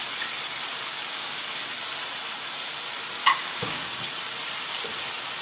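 Prawns and snake gourd frying in a wok: a steady sizzle, with one short sharp click about three and a half seconds in.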